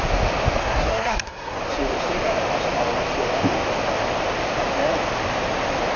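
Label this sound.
river water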